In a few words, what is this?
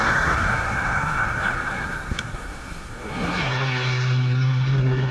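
race car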